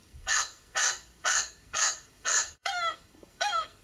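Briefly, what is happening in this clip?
Chinchilla alarm calling.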